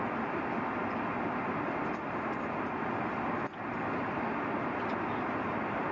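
Steady cabin noise of a jet airliner in flight, an even rushing hiss, with a few faint light ticks.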